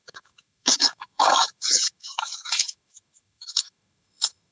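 Handling noises as a lip product is opened and put on: a few short, irregular crackles and rustles, the loudest about one and a half seconds in, then a sharp click near the end.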